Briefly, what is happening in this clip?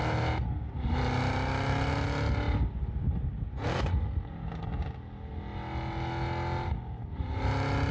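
Supercharged 6.2-litre V8 of a Cadillac CT5-V Blackwing accelerating hard, its exhaust note climbing in pitch over and over through a string of pulls. Each pull ends in a brief drop or break at a gear change or cut, with a couple of sharp cracks.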